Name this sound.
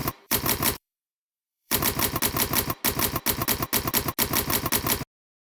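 typewriter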